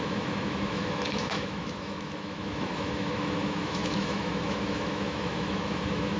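Steady background machine hum, like a fan or air conditioner. About one and a half seconds in there is a single sharp click as the metal seal parts are handled, with faint rustling of plastic wrapping.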